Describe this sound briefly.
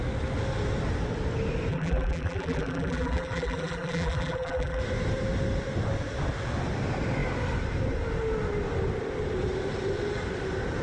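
Electric go-kart motor whine rising and falling in pitch with speed over a steady low rumble from the kart.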